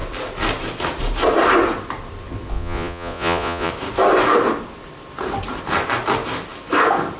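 Serrated bread knife sawing through a crusty baguette on a wooden cutting board: runs of rasping back-and-forth strokes through the crust, one run per slice, with short pauses between slices.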